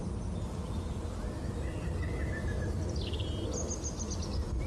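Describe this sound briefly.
Wild birds chirping and calling in short, scattered phrases over a steady low rumble of outdoor noise.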